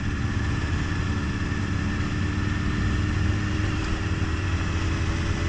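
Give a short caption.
Motorcycle engines heard from on board a moving sport bike, under steady wind rush.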